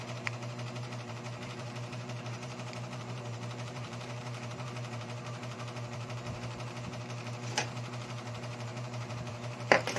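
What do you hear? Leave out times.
Steady low mechanical hum with a few small sharp clicks of tweezers on small metal phone parts.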